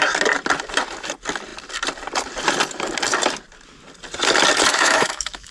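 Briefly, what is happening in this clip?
Small metal fishing lures and tackle clicking and rattling as they are handled and sorted during a lure change.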